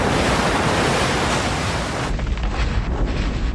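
Churning white water of breaking waves, a dense steady hiss with a deep undertone. About two seconds in it switches abruptly to the deep rumble and scattered crackles of an underwater volcanic eruption.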